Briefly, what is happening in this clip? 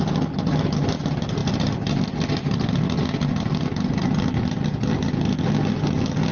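1969 Camaro Z/28 road-race car's V8 idling unevenly.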